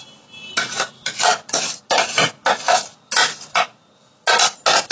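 Metal spoon clinking against a plastic bowl as liquid is stirred into a flour mix: a quick, irregular run of sharp clinks, about three a second, with a short pause a little before the last few.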